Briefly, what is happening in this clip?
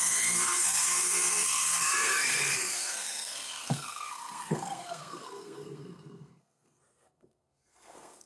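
Corded circular saw cutting through a thick wooden board in two runs.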